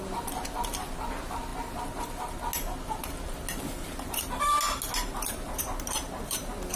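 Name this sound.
chicken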